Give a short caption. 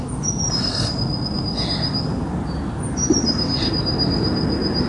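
A cricket trilling.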